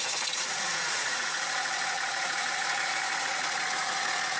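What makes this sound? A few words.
diesel engine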